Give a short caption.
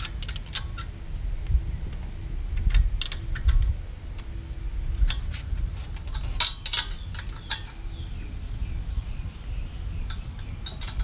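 Scattered metal clicks and clinks of hand tools and exhaust fittings as a new chrome silencer is tightened onto a Honda CG125 motorcycle.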